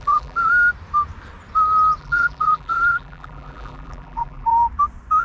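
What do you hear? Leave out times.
A person whistling a tune.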